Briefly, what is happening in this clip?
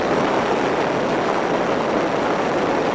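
Twin-propeller electric RC plane in flight, heard from a camera mounted on its fuselage: a loud, steady rush of propeller noise and airflow.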